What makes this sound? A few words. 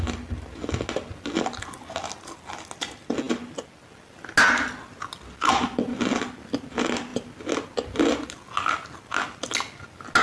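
clay eating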